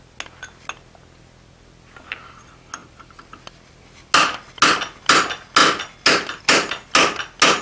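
Hand hammer striking a round punch held in the hole of a red-hot 4140 steel hammer blank on an anvil: a steady run of ringing metal-on-metal blows, about two a second, starting about four and a half seconds in, as the punched eye is stretched larger. Before that, a few light clinks as the punch is set in place.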